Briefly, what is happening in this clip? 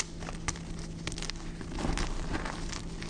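Hands crushing and crumbling a pressed gym chalk reform (gym chalk mixed with baby powder, corn starch and baking soda) into loose powder. Dense crisp crackling and crunching of chalk pieces breaking apart.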